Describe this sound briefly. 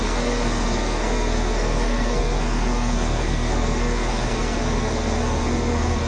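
Steady, loud mechanical drone of a railway station, a deep hum under a wide hiss, with a faint tone that comes and goes.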